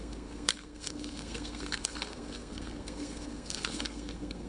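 Small metal clicks and scrapes of a jeweller's flat screwdriver working a G-Shock band's spring-bar pin into the watch case's lug slot, with a sharp click about a second in, a few lighter clicks near the middle and a run of scratchy ticks near the end. Faint crinkling handling noise runs along with it.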